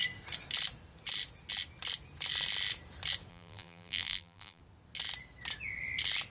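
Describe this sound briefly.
Cicada buzzing in its distress call, in irregular stuttering bursts with a few longer unbroken buzzes, set off by a puppy pawing and nosing it.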